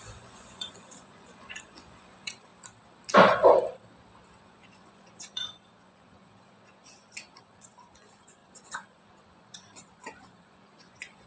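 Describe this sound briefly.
A metal fork clicking and scraping against a noodle bowl while fried instant noodles are eaten, with soft chewing between the clicks.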